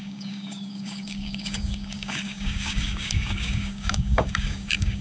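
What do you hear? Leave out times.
Handling noise from fishing tackle in a small aluminium boat.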